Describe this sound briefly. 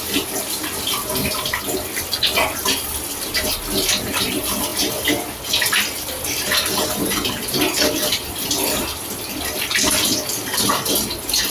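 Kitchen tap running into a sink while dishes are washed by hand, a steady hiss of water with scattered light clinks.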